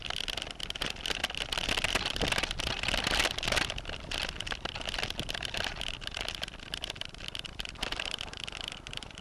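Wind rushing over the microphone and a road bike with no proper suspension rattling over bumpy grass on a fast downhill ride: a steady loud rush with many small knocks, loudest about halfway through and easing near the end.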